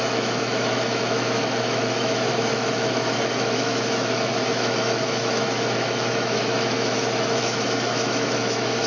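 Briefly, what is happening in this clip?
Metal lathe running steadily with a constant hum and a couple of fixed machine tones, taking a turning pass along a 1.5-inch 12L14 steel bar to bring it down toward 1.375 inch.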